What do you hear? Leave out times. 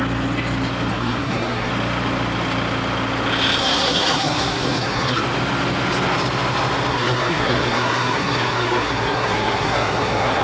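Kubota MU5502 tractor's four-cylinder diesel engine running steadily under load as it drives a rotavator through wet paddy-field mud.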